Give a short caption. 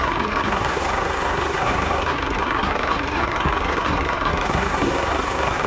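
A motor running steadily, engine-like with a low chugging rumble and a constant whine.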